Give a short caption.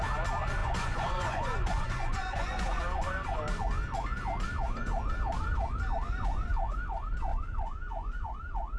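Police car siren in pursuit.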